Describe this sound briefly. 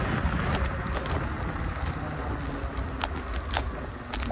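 Noise of a ride in motion: low wind rumble on the microphone and road noise with scattered rattles and clicks.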